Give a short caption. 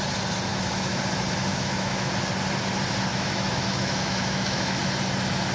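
1977 Gleaner M2 combine running steadily while harvesting soybeans: a continuous machine drone with a strong steady hum.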